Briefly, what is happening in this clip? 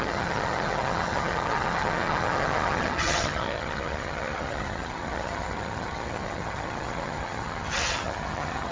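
Tatra heavy truck diesel engines running.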